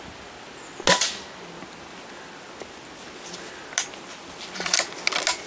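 Daystate Red Wolf pre-charged pneumatic air rifle firing a pellet: one sharp crack about half a second in. Near the end come a click and two more sharp cracks as the multi-shot rifle is reloaded and fired again for a follow-up shot.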